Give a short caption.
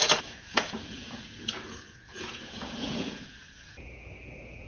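A few light knocks and clicks, with some faint rustling, as a wooden telescope is handled and moved, over a faint steady high whine.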